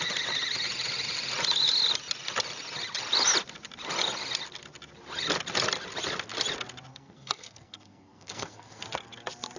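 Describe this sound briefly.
An RC car's drive motor and gears whining high as it drives, the pitch wavering with speed.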